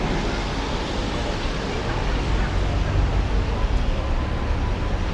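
Steady city-street background noise: a low rumble of traffic with an even hiss, and no distinct events.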